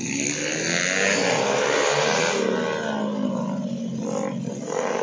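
Two small racing motorcycles revving hard as they corner, their engine pitch rising and falling again and again with the throttle.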